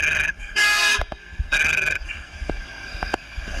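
Vehicle horns honking in street traffic: three short blasts within about two seconds, the middle one lower in pitch than the other two.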